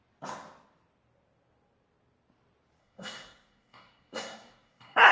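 A French bulldog barking: one bark about half a second in, then after a pause a quick run of barks over the last three seconds, the loudest near the end.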